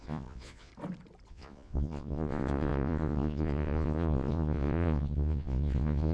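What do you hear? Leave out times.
Wind buffeting the microphone.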